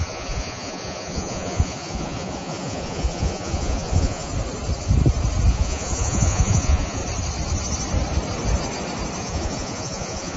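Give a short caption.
Summer insects chirring in a steady, finely pulsing high drone, with low rumbles that come and go several times.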